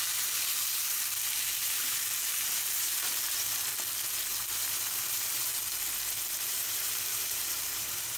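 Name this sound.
frying food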